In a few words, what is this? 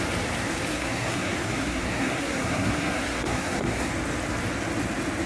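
sizzling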